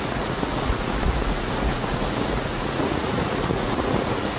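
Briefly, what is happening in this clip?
Heavy tropical rain pouring onto a street: a loud, steady hiss of rain on pavement and roofs.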